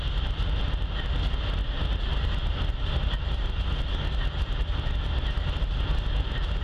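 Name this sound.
freight train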